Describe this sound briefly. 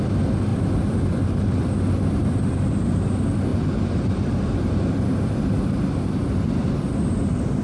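Turboprop airliner's engine and propeller running steadily, a constant low drone with a faint high whine above it.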